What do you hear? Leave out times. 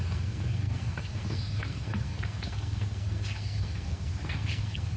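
Macaques eating watermelon: faint, irregular clicks and bites of chewing and handling the fruit, over a steady low rumble.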